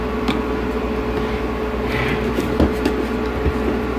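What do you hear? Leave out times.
Plastic clicks and taps as a screwdriver prises at the catches on the back cover of a Mercedes Vito W639 instrument cluster. The clicks come irregularly, a few of them sharper than the rest, over a steady hum.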